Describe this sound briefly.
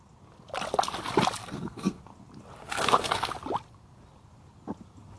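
Boots wading through deep, watery mud.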